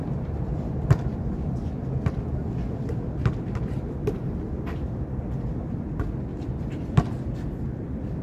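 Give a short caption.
A basketball thudding now and then on an outdoor concrete court: about a dozen separate sharp knocks at uneven intervals, over a steady low rumble.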